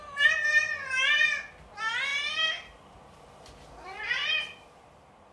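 A cat meowing, about four drawn-out meows, the later two rising in pitch.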